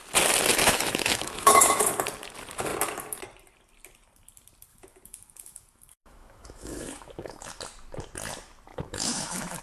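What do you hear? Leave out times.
Makgeolli poured from a can into a stainless steel bowl of ice, with clinking and splashing against the metal.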